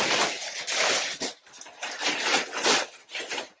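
Plastic bag and garment packaging rustling and crinkling as it is handled, in uneven bursts with a couple of short pauses.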